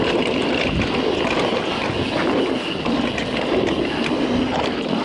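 Guerrilla Gravity MegaTrail mountain bike riding fast down a dirt singletrack: a steady rush of tyres on dirt and air past the mic, with many small clicks and knocks from the chain and bike rattling over roots and bumps.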